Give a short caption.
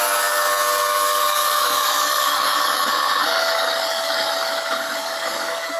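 Chainsaw cutting through a tree branch.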